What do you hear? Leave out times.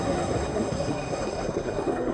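New York City subway train running at speed, heard on board: a steady rumble of wheels on rail under a whine that slowly rises and falls in pitch with speed.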